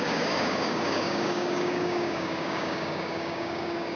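An Airbus A380, a four-engine jet airliner, flying overhead: a steady rush of jet engine noise with a low hum that sinks slightly in pitch, easing off a little in the second half as it passes.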